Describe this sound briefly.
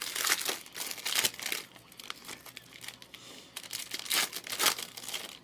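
Wrappers of 2023 Panini Prizm No Huddle football card packs being torn open and crinkled, with cards being handled, in irregular rustling bursts.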